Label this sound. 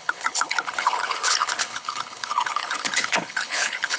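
pouring liquid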